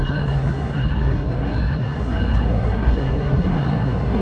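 Commuter-rail diesel locomotive idling: a steady low engine hum with a thin, constant high whine over it.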